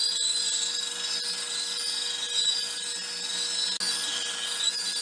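Bandsaw resawing a long poplar board on edge: the saw's motor runs steadily under a wavering high-pitched whine as the blade cuts through the wood.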